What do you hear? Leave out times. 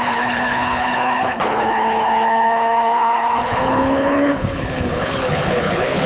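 Rally cars on a special stage passing one after another, engines at full throttle, their revs climbing and dropping sharply again and again with each gear change.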